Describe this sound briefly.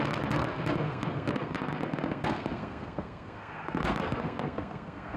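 Professional fireworks display.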